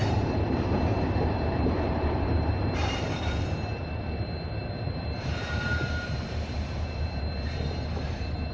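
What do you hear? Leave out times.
Passenger train coaches rolling slowly out on departure: a steady low rumble of wheels on track.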